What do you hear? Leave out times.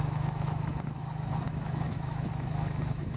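Motorcycle engine running steadily under way, riding along a dirt farm track.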